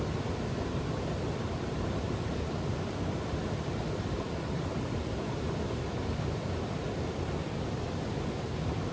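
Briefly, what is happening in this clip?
Flooded mountain river rushing through whitewater rapids over boulders, a steady loud rush of water swollen by days of heavy rain.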